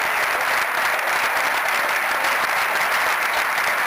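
Audience applauding, a loud, steady clapping.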